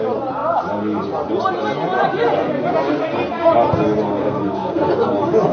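Several people talking over one another close to the microphone: spectator chatter at the touchline.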